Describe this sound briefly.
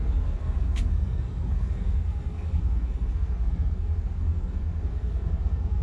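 Twin MerCruiser 7.4-litre V8 inboard engines running at low revs while the boat is manoeuvred at docking speed. They give a steady deep rumble.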